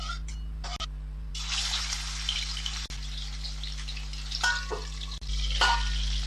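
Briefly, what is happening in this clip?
Food frying in hot oil in a wok: a steady sizzle, first with pieces of rui (rohu) fish, later with tomatoes and a mustard-poppy paste being stirred with a spatula. A steady low hum runs underneath, and the sizzle drops out briefly a few times where the clips change.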